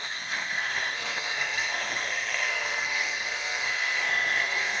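Hand-held angle grinder with a sandpaper (regmal) disc running against marble skirting, a steady high-pitched whine as the stone is ground smooth.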